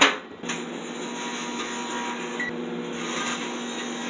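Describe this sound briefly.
Samsung microwave oven running with a steady hum while aluminium foil inside arcs, crackling and buzzing.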